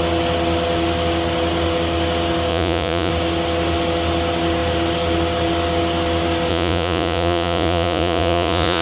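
Awea BM-1600 vertical machining center's 50-taper geared-head spindle running at a steady speed: a constant whine of several tones over a hum. Just before the end the tones change abruptly to a lower, stronger hum.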